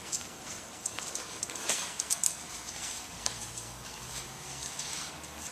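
Irregular sharp ticks and taps of a dog's claws and footsteps on a bare concrete floor, most of them around one and a half seconds in. A low steady hum comes in a little past halfway.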